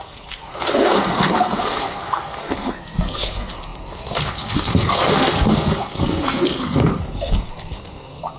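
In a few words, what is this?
water splashing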